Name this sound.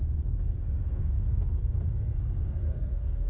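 4x4 vehicle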